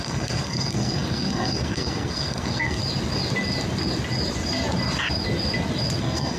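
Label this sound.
insect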